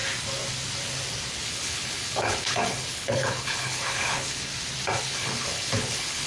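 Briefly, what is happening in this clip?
Onion and garlic sizzling in melted butter in a non-stick frying pan, with a steady hiss.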